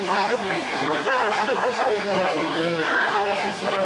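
Several people talking at once: continuous crowd chatter with no clear words.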